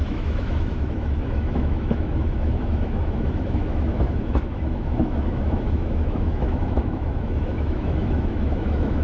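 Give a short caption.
Class 205 'Thumper' diesel-electric multiple unit's English Electric four-cylinder diesel engine running with a steady, rapid low throb, over the train's steady running noise.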